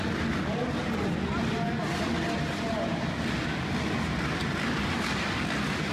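A pack of motocross bikes running at the start gate, many engines idling and blipping together in a steady low din.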